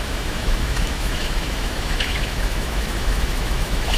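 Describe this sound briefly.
Hooked fish splashing at the surface of shallow water as it is played towards a landing net.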